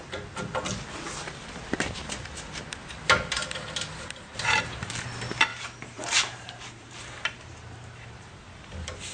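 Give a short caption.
Irregular metal clinks and knocks of a socket ratchet and wrench working the rear brake caliper bolts.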